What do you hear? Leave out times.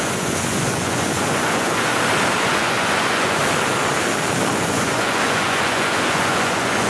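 Aluminium pressure cooker on a gas burner whistling: steam jets from the weight valve in one long, loud, steady hiss.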